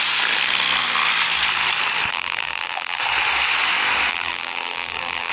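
Giant inflatable pyramid deflating: a loud, steady hiss of air rushing out, with lower tones sliding downward beneath it.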